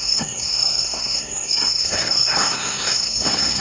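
A chorus of night insects singing: a steady high-pitched hum with a second shrill trill over it that sounds for about a second at a time, with short breaks in between.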